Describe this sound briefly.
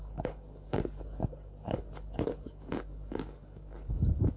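Close-miked bites and chewing of white chalk coated in cocoa sauce: a run of sharp crunches and crackles.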